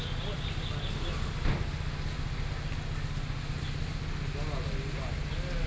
Yilan Station, Taiwan - Rainy Day
In the square in front of the station, Conversation between a taxi driver sound, Rainy Day, The traffic noise, Zoom H4n + Soundman OKM II
Yilan County, Taiwan, 5 November 2013